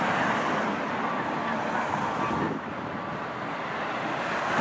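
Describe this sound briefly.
Fire engine backing into its station bay.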